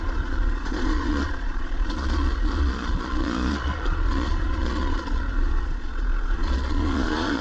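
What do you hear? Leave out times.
Dirt bike engine revving up and down again and again as it is ridden hard over a rough enduro trail, with scattered clattering knocks.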